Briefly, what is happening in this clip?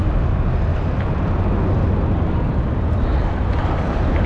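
Steady rumble of wind and road noise from riding along city streets, heaviest in the low end, with traffic around.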